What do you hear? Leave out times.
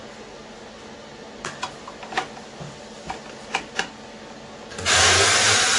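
Hand-tool work on a quartz space heater's plastic housing.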